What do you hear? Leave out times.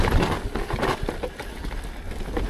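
ProPain Ekano 2 mountain bike riding down a rocky trail: a constant run of irregular knocks and rattles as the tyres hit rock and the bike's parts clatter, over a low wind rumble on the action camera's microphone.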